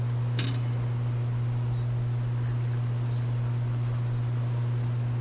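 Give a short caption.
Steady low hum from the hydroelectric dam's powerhouse over the rush of churning tailwater.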